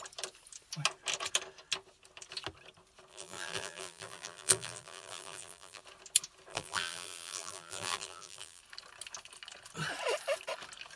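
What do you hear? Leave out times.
Scattered clicks and metal taps of a hand tool working at an electric water heater's element and thermostat opening, over a faint steady hum.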